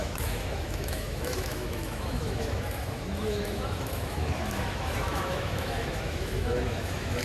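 Table tennis balls clicking off bats and tables, sharp clicks at irregular intervals, over a background of people talking.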